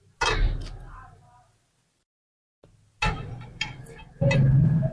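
Close-miked eating sounds: fingers working rice on steel plates and chewing of mouthfuls, in a few short bursts with a sharp start, with a second or so of near silence in the middle.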